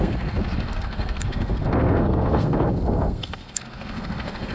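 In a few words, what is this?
wind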